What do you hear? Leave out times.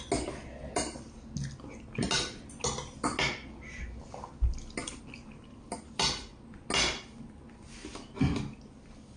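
Metal spoon and fork clinking against a plate while eating: an irregular run of short, sharp clinks, some ringing briefly.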